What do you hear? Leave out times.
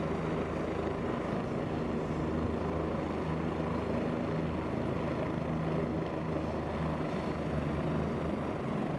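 OH-58 Kiowa helicopters running, their turbine engines and rotors making a steady, even drone.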